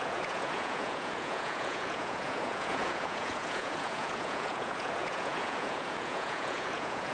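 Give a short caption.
Shallow rocky stream rushing steadily over stones, with splashes of someone wading through it.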